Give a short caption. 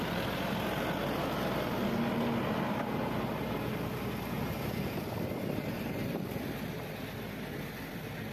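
Diesel engines of an XGMA wheel loader and a Mitsubishi Canter dump truck running.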